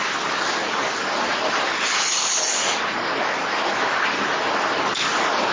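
Close-miked hand-eating sounds: fingers working rice and mutton curry on a steel plate over a steady hiss. There is a brief, louder hissing rustle about two seconds in and two sharp clicks near the end as a handful with a boiled egg goes into the mouth.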